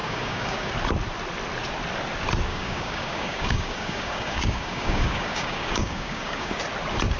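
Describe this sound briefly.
Wood being chopped with a blade.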